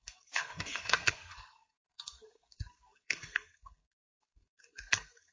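Clicking of a computer keyboard and mouse: a quick run of clicks about a second in, then a few single clicks spaced out after it.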